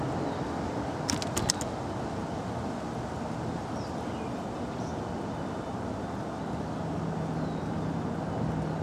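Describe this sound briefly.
A motor vehicle running nearby with a steady low droning hum.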